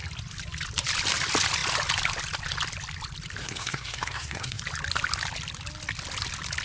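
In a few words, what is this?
mud splashing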